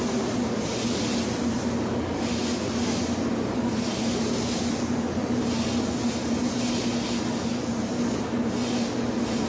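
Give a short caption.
JR Kyushu 883 series electric train standing at the platform with its onboard equipment running: a steady loud hum with a low drone.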